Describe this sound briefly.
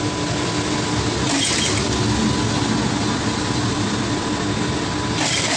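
Industrial lockstitch sewing machine: its motor hums steadily while it stitches in several short bursts, tacking a blouse panel onto its lining.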